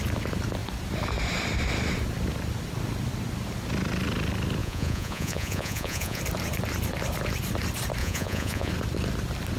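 Domestic cat purring faintly, close to the microphone, with scattered small clicks.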